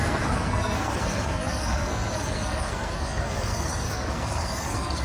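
Dense chorus of a huge flock of small birds calling at once, many short overlapping whistles and chatters, over a steady low rumble.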